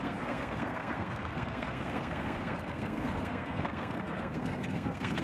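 Go-kart engine running as the kart drives over rough ground, mixed with a steady rush of wind over the microphone.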